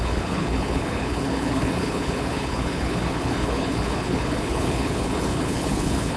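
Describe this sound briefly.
Steady low roar of commercial gas-range burners running at high flame, heating a pot of boiling water and a wok.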